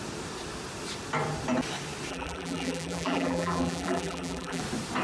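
Steel clamp-on pallet forks being moved by hand: a series of metal clanks and knocks with a brief ring, the loudest about halfway through.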